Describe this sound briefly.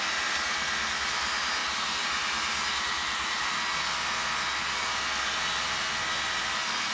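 Electric heat gun blowing steadily, a rush of air with a faint steady whine.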